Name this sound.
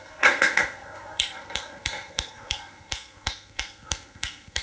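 clicking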